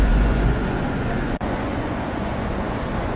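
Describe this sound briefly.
City street ambience.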